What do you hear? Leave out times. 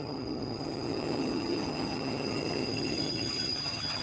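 Thai ordinary passenger train pulling into a station.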